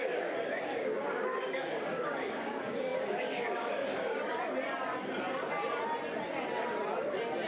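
Many people talking at once: a steady crowd chatter of overlapping voices, none of them clear enough to make out.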